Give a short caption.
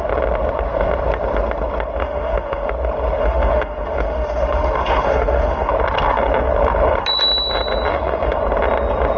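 Oxelo 7 kick scooter's wheels rolling over stone paving tiles, a steady rumble with frequent clacks at the tile joints, picked up by a camera mounted low on the scooter.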